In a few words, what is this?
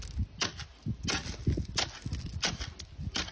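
shovel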